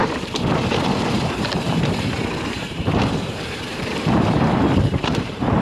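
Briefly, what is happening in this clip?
Mountain bike descending a rough trail at speed: wind rushing over the camera's microphone, with tyres on dirt and a steady run of clicks and knocks from the bike over the bumps.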